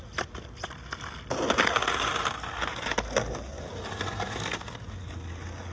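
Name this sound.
skateboard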